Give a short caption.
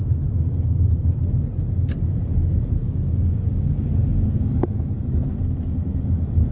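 Car engine and road rumble heard from inside the cabin as the car pulls away and drives along a city street.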